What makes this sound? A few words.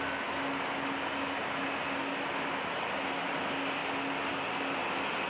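jet engine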